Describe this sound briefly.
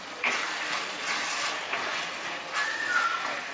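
A wooden spatula stirs onions, tomatoes, mint and coriander in an iron kadai.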